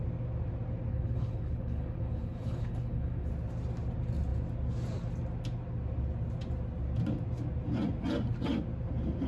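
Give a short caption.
Light scraping and clicking of a monitor lizard's claws on a wooden log, over a steady low hum.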